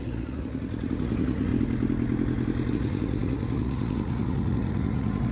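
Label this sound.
motorcycle engine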